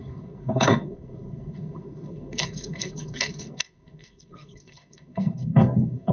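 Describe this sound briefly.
Hand-held salt and pepper grinder being twisted, giving bursts of quick crunchy clicks.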